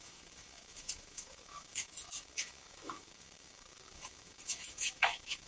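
A few faint, scattered knife cuts as pointed gourds (potol) are sliced lengthwise into strips, with near silence between them.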